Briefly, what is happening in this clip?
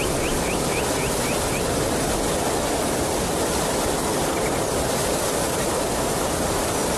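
Steady rushing open-air ambience over a field.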